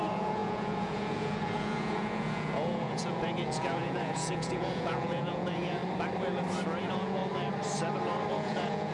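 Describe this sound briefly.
A pack of banger racing cars running and revving together, several engines heard at once, with short sharp high-pitched noises scattered through.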